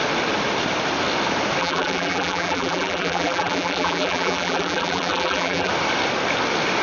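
Water rushing and splashing along the hull of a small sailing dinghy under way, a steady hiss with a few light ticks and one sharper click about five and a half seconds in.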